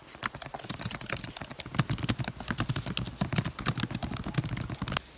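Fast typing on a laptop keyboard: a dense, unbroken run of key clicks that stops suddenly about four and a half seconds in.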